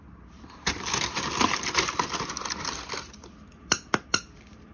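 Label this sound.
packaging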